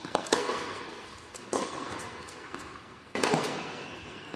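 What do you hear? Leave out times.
Tennis ball struck back and forth by racquets and bouncing on an indoor hard court in a long rally.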